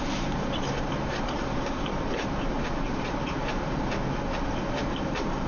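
A mouthful of sushi being chewed close to the microphone, with soft, irregular wet clicks from the mouth, several a second.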